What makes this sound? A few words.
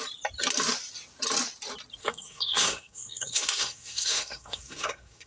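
leaf rake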